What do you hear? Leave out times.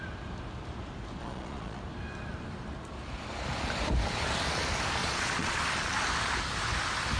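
City street ambience on wet streets: a low steady rumble with a few faint short chirps.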